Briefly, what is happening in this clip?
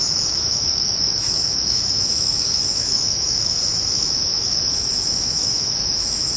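A chorus of crickets trilling steadily through a summer night: one continuous high-pitched tone, a fainter even higher tone above it, and an uneven pulsing layer between them, over a low background rumble.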